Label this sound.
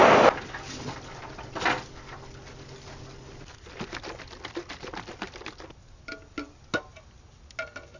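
gas torch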